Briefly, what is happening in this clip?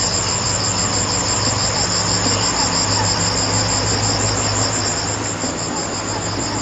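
A steady, dense insect chorus, with a high, finely pulsing shrill that holds through.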